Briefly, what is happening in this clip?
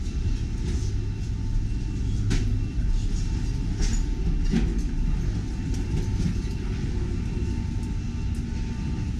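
Steady low rumble of rolling suitcase and wheelchair wheels moving along a boarding gangway floor, with scattered knocks and clicks from the wheels and footsteps.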